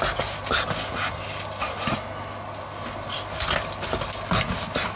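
Carving knife slicing through a grilled porterhouse steak on a wooden cutting board, with scattered light scrapes and taps of the blade and carving fork against the board. The sharpest taps come about three and a half and four and a half seconds in.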